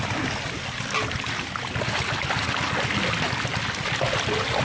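Water trickling and splashing, with a sharp knock about a second in.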